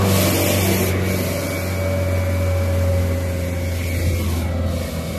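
Water poured onto a heavily loaded truck's overheated brakes, hissing and sizzling into steam, over the steady hum of the truck's idling engine. The hiss eases off slightly toward the end.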